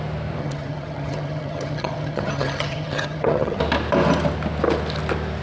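Clicks and knocks of small metal fuel-sump kit parts being handled and unscrewed over a cardboard box, two of them louder about three and three and a half seconds in, over a steady low hum.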